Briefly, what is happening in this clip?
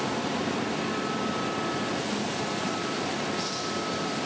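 An industrial edge sanding line of single-sided sanding machines running: a loud, steady, even machine noise of motors and dust extraction.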